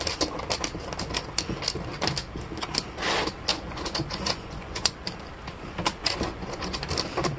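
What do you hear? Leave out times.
Thin wooden jigsaw puzzle pieces clicking and clattering on a hard tabletop as hands slide, flip and sort them, a steady run of light irregular taps.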